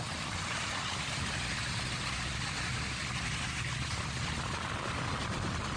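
Steady low rumble under a rushing hiss of moving water, growing slightly louder near the end.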